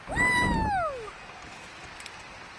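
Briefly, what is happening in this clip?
A rider's high-pitched "Woo!" shout.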